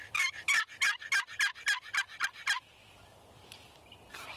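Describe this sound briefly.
Turkey yelping.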